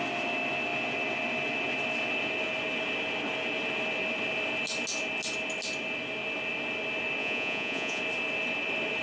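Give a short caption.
Steady machine hum with a high whine over it, broken by sharp snips of small scissors cutting soft candy.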